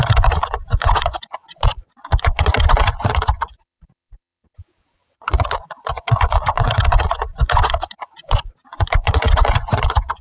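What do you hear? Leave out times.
Rapid typing on a laptop's computer keyboard, in four bursts of quick key clicks with short pauses between them.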